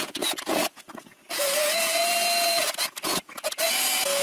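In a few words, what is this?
cordless drill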